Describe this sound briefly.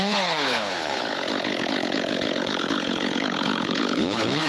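Echo top-handle two-stroke gas chainsaw at full throttle, cutting through a log.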